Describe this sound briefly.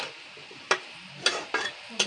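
A long metal spatula stirring cubed pumpkin in a steel wok.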